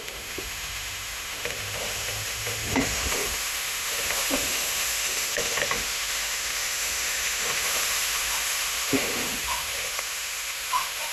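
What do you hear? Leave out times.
Jackfruit seeds, small fish and onion frying in oil in a pan.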